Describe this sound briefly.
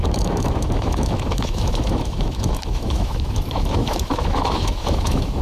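Mountain bike riding fast down a dirt trail: a continuous rumble of the tyres over the ground, wind buffeting the camera microphone, and a steady run of small knocks and rattles from the bike as it bounces over roots and bumps.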